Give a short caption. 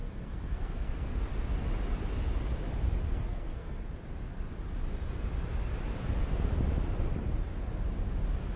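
Airflow rushing over the camera microphone during steep banking paraglider manoeuvres.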